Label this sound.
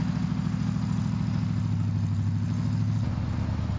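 truck engine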